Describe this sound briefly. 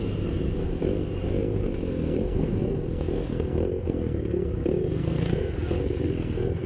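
Dirt bike engine running under way, its pitch rising and falling with the throttle, with occasional sharp clicks.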